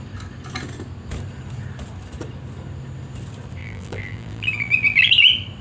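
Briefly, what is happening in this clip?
Ruby-throated bulbul (kutilang emas) singing.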